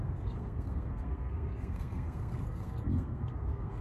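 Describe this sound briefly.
Outdoor ambience: a steady low rumble.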